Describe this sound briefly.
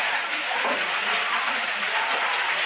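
Fried rice sizzling in a frying pan on a gas stove while a spatula stirs it, with occasional knocks of the spatula against the pan.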